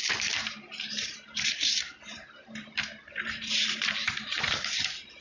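Paper pages of a book rustling and swishing as they are turned and handled, in about five brief bursts.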